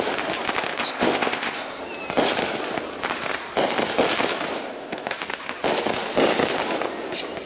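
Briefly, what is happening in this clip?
Consumer aerial fireworks firing in rapid succession: repeated sharp bangs of shells bursting.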